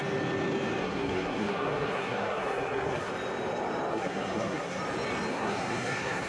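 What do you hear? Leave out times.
F-15J fighter jet on engine start: a steady turbine whine and rushing noise.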